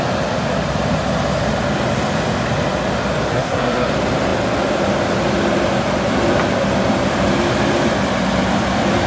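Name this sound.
backhoe loader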